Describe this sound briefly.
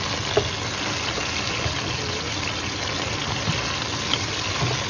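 Chicken breasts sizzling as they fry in oil in a pan, a steady hiss over the running kitchen exhaust fan.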